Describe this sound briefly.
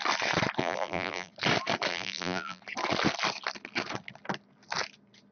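Clear plastic shrink wrap being torn off a sealed box of baseball cards and crumpled in the hands.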